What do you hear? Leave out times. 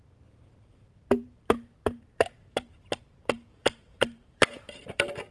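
A wooden baton striking the spine of a knife driven into green bamboo to split it.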